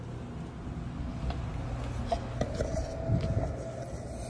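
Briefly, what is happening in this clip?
Indoor room tone of a restaurant dining room.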